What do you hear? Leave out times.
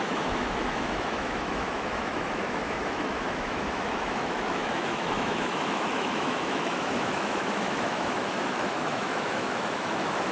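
River in flood, fast brown water surging through woodland around tree roots and over the bank: a steady rush.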